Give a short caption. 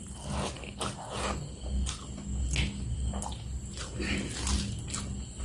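Close-up eating sounds: a person chewing and smacking on hand-fed mouthfuls of rice mixed with dal and fried vegetables, many short wet clicks, with fingers squishing the food as they mix it. A faint steady hum runs underneath.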